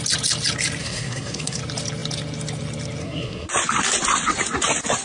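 A dog making wet mouth noises in a car cabin over a steady low hum from the vehicle. About four seconds in, the sound cuts to outdoors, with splashing as a small dog runs through a muddy puddle.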